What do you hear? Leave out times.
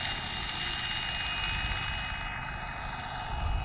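Electric RC model Vought F4U Corsair taking off: its brushless motor and four-bladed propeller whine, rising in pitch as it throttles up on the ground run.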